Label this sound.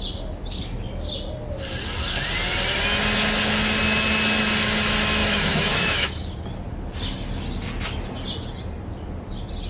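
drill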